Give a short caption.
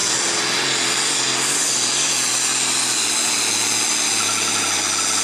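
Super stock pulling tractor's diesel engine running flat out under load as it drags the weight-transfer sled down the track, steady throughout, with a high-pitched turbocharger whine riding over the engine.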